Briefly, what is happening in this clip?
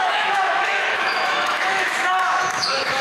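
Basketball game on a hardwood gym floor: the ball bouncing, sneakers squeaking in short rising and falling chirps, and players' and spectators' voices, all echoing in the large hall.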